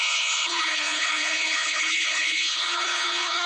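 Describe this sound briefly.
Flexible-shaft rotary tool whining at high speed as a small ball-shaped bit carves feather grooves in walnut, with a hiss of grinding.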